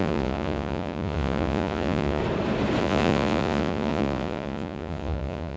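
A rushing wash of noise like surf or wind, swelling about two and a half seconds in and then fading away.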